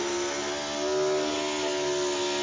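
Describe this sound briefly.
A modified two-wheel-drive Chevy pickup's engine running hard at high revs while it pulls a weight-transfer sled.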